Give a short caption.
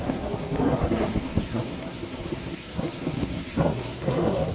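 Wind buffeting the microphone in uneven gusts, with a few light clicks and knocks.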